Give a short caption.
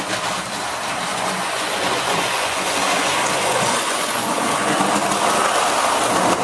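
Model railway tank locomotive pulling a coach along the track, its small electric motor and wheels giving a steady whirring run that grows a little louder as it passes.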